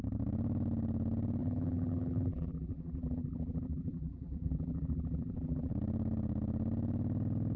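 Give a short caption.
Triumph Scrambler 1200 XC's 1200 cc parallel-twin engine running at low steady revs.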